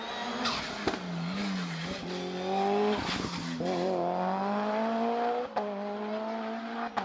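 Tuned Mitsubishi Lancer Evo's turbocharged 4G63 four-cylinder race engine at full throttle, the revs climbing through the gears with a sharp crack and a brief break in the note at each upshift, about five and a half and seven seconds in.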